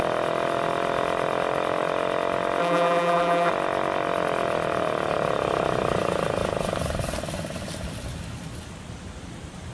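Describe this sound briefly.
Restored 1926 Federal type 2 siren running on a 12-volt battery.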